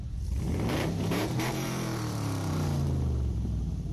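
Car engine revved hard, its pitch climbing quickly and then falling away slowly as the revs drop.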